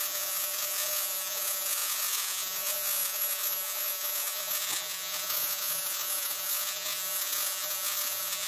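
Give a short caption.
Angle grinder with a sanding disc running steadily against a wooden roller, its motor whine under the rasp of the abrasive on wood.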